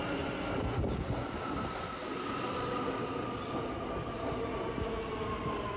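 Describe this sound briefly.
R179 subway train pulling into the station.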